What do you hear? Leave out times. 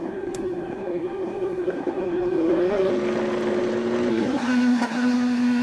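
Vitamix blender running on a thick avocado-and-cocoa pudding mix.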